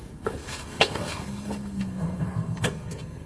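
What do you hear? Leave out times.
Scattered sharp clicks and knocks over a low background.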